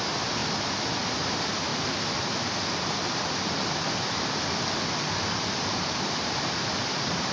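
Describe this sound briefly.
Shallow rocky stream rushing over small cascades: a steady, even rush of water that does not change.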